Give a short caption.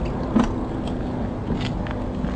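Wind rush and tyre noise on a bike-mounted camera as the bicycle coasts downhill, with a steady low hum underneath and a few light clicks.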